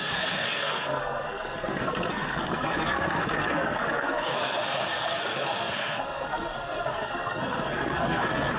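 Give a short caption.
Scuba regulator breathing heard underwater.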